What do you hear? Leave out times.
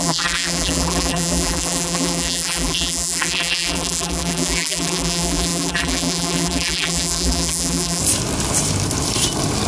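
Wood fire under a whole ram carcass crackling, with the burning hide and fat sizzling steadily.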